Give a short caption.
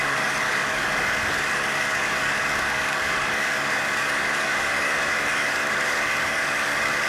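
Moped engine running steadily while riding along, over a steady rushing noise.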